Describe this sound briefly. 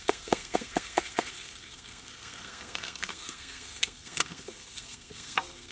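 Knife slicing ripe mango flesh held in gloved hands.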